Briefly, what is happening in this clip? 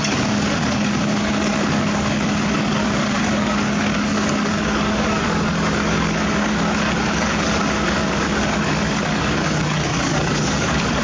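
Sakai ER501F cold milling machine at work: its diesel engine running under load with the grinding clatter of the milling drum cutting up old asphalt, a continuous loud din.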